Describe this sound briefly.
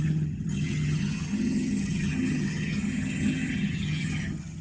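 Ford Ranger pickup's engine revving up and falling back again and again as the truck churns through mud and slush.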